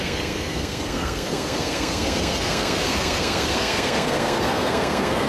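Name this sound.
diver bubbles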